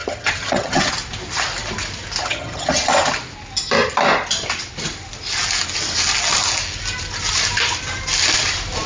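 Scissors snipping through plastic wrapping with a string of sharp metal clicks and knocks, the loudest about three seconds in. Then plastic wrap crinkles and rustles as it is pulled off by hand.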